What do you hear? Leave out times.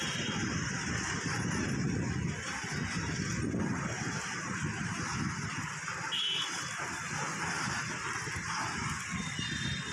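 A freight train of open wagons passing close by, its steel wheels rolling and clattering over the rails in a steady rumble.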